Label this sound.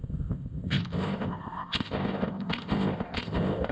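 shotgun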